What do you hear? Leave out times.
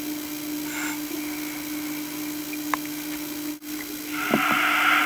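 A scuba diver breathing through a regulator underwater.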